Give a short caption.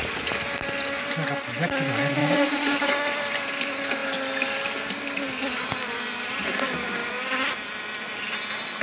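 Honey bees buzzing at their comb, many wings droning together as a steady hum.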